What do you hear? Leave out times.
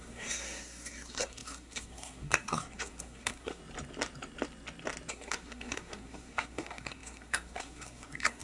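Close-miked biting and chewing of honey-glazed fried chicken (Kyochon Honey Combo), with many short, sharp crunches of the crispy coating.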